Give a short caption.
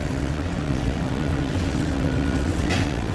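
Light knocks and clatters of particleboard bookcase panels being handled and set against each other, about five in all, over a steady low rumble.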